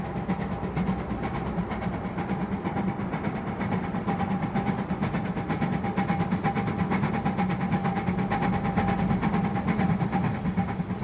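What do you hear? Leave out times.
Narrow-gauge steam locomotive 609.76 hauling its train toward and past the listener: a continuous rumble of exhaust and wheels on rail.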